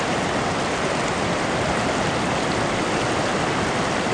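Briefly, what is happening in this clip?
Shallow creek running over beach cobbles.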